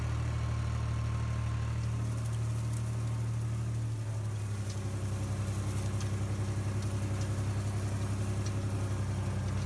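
International Harvester 485 tractor engine running steadily under load while pulling a Hesston 3710 hay tedder. Its note shifts about halfway through and takes on a quicker pulsing beat, with faint light ticking above it.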